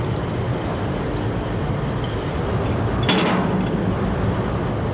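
Steady hum and bustle of a wool-dyeing workshop, with one sharp clink about three seconds in.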